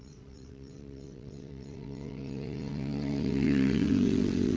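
A motor engine passing by, running steadily, growing louder to a peak about four seconds in and then starting to fade.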